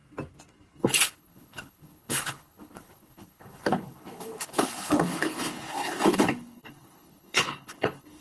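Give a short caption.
Kitchen handling sounds: a string of sharp clinks and knocks of plates, dishes and foil trays being set down and moved, with a couple of longer scraping or rustling noises in between.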